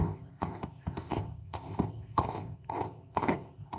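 Plastic fuel cap being turned onto a riding mower's fuel tank with a body-powered prosthetic hook, clicking repeatedly at about three clicks a second.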